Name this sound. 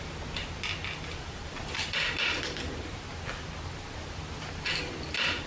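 spline roller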